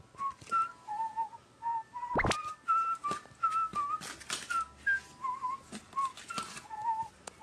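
A string of short whistled notes and little trills, hopping between a few pitches like a simple tune, mixed with sharp clicks and one quick upward-sweeping whistle about two seconds in.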